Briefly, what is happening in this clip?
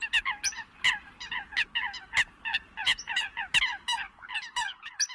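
Eurasian coots calling: a dense run of short, sharp calls repeated in quick succession.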